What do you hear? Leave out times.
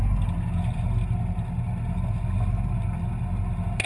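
Yamaha R6 inline-four engine running at low revs as the motorcycle rolls slowly.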